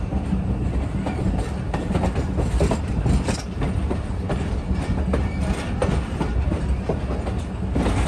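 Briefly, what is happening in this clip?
Passenger train coach running over jointed track and yard pointwork: a steady rumble of wheels on rail with irregular clanks and clicks as the wheels cross joints and crossings.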